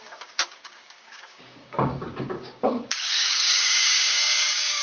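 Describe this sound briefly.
Woodworking at the bench.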